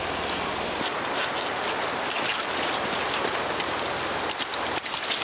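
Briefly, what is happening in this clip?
Shallow mountain stream rushing over rocks, an even hiss, with scattered knocks.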